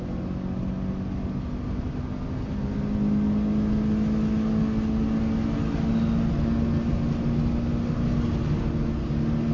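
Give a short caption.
In-cabin sound of a 1988 Peugeot 405 Mi16's 16-valve four-cylinder engine running steadily at motorway speed, with tyre and road noise underneath.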